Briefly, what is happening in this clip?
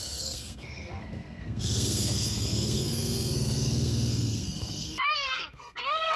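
A boy screaming for fun.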